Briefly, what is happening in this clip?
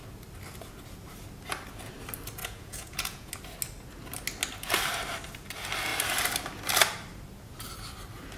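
Printed foil wrapper of a chocolate bar crinkling and tearing as it is peeled open by hand, in irregular crackles and rustles, along with handling of the cardboard and plastic packaging.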